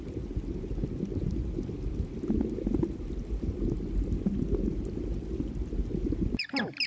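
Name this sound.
duck, penguin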